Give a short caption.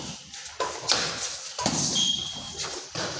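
Badminton doubles rally.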